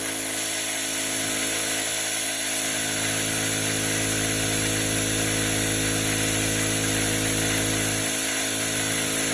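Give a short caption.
A machine's motor running steadily without a break, with a constant hum and whine.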